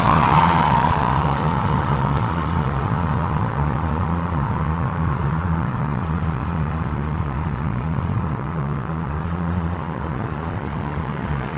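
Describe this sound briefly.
Street traffic.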